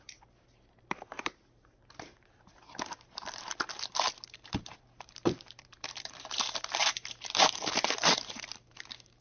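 Upper Deck Black Diamond hockey card box being opened and its pack wrapper torn open: a few light taps of cardboard, then a long run of crinkling and tearing from about two and a half seconds in.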